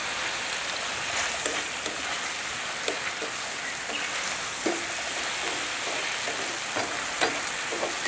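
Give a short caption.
Chunks of meat and sliced onions sizzling steadily as they dry-fry over high heat in a steel wok.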